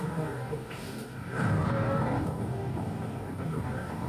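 A low steady rumble that grows louder about one and a half seconds in, with a man's voice briefly calling out a name at the start.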